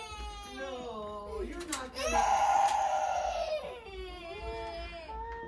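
A toddler's high-pitched, drawn-out cries, the loudest held for over a second about halfway through.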